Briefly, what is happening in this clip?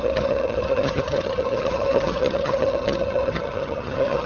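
Sur-Ron electric dirt bike riding on a dirt trail: a steady electric motor whine over tyre and trail noise, with scattered sharp knocks. The knocking is the stock primary drive belt skipping teeth and slipping as it strips.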